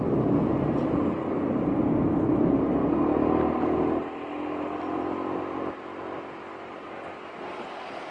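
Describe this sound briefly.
Road traffic heard from a moving vehicle.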